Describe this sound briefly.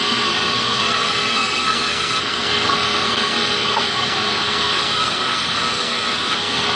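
Sawmill band saw running steadily and ripping a hardwood log into boards, with a few short knocks scattered through.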